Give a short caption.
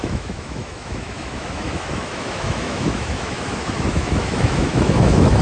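Surf breaking and washing over rocks and sand, with wind buffeting the microphone.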